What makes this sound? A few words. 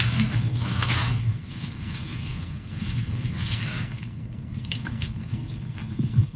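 rustling vegetation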